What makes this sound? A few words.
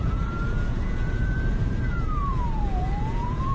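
police siren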